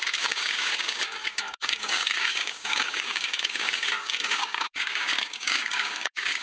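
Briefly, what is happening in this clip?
Snails in their shells and chopped meat tipped into a large hot metal wok of fried spices and stirred with a spatula: shells clattering and scraping against the metal over a steady sizzle. The sound is broken by several brief cuts.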